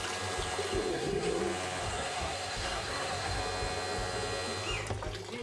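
Electric pressure washer running with a steady whine as water sprays and splashes.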